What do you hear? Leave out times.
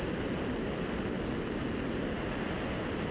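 A clipped wing Cub's Continental C-90 four-cylinder air-cooled engine and propeller running steadily in flight, under a loud, even rush of wind over the outside-mounted camera.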